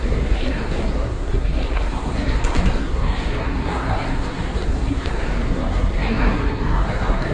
Airport lobby, A lot of tourists, Footsteps
Munich, Germany, 11 May, 19:25